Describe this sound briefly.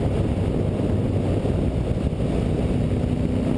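Honda Varadero 1000's carburetted 90-degree V-twin engine running under way, its pitch rising and falling as the rider rolls on and off the throttle through the bends.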